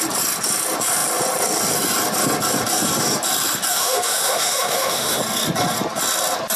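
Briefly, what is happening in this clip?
Wood lathe spinning a segmented, glued-up wooden blank while a hand-held turning chisel cuts and scrapes its surface: a loud, dense rasping hiss with fast chatter.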